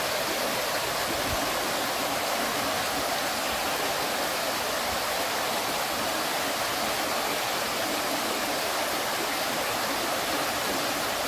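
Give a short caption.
Water fountain splashing and falling steadily into its basin, an even, unbroken rush of water.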